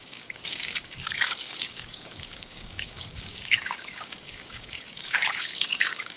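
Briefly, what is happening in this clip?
Water pouring in a thin stream onto loose, freshly dug soil around a newly planted sapling, splashing and trickling.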